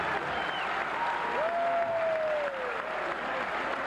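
Audience applauding steadily, with one voice calling out over the clapping in a long note that falls in pitch about halfway through.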